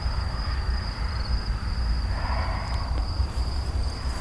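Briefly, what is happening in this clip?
Insects trilling steadily in a high, unbroken tone, over a low steady rumble.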